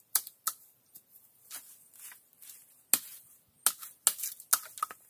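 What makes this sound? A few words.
wood snapping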